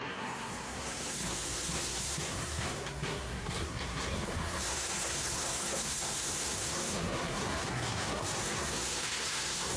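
ČSD class 477 'Papoušek' steam tank locomotive pulling away past at close range, steam hissing out around its cylinders in three long blasts over the steady rumble of its wheels.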